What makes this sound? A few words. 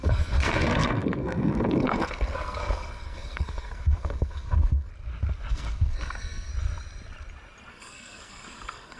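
scuba regulator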